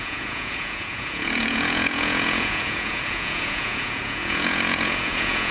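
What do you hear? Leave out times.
A Honda sport quad's single-cylinder four-stroke engine running on a trail ride, its pitch rising and falling with the throttle and shifts, with rushing wind noise throughout.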